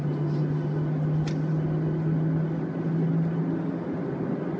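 Airliner engines heard from inside the cabin as the plane moves on the ground: a steady hum with a low droning tone, and one short tick about one and a half seconds in.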